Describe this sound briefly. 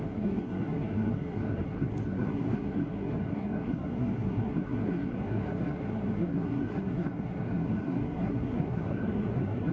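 Airliner cabin noise heard from inside the plane in flight: the steady drone of the engines and rushing air, with a faint steady high whine.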